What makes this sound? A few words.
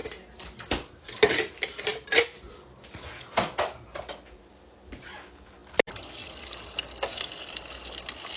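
water dispenser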